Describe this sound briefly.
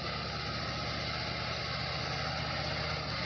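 A truck engine running steadily: a low, even hum under a broad hiss, with no change in pitch.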